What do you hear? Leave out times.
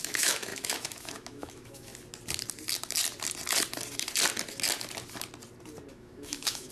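Plastic trading-card pack wrappers crinkling and tearing as they are ripped open by hand, one pack after another.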